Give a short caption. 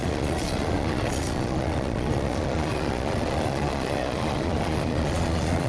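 Double-stack intermodal freight cars rolling past at close range: a steady rumble of steel wheels on rail, with scattered clicks and clanks.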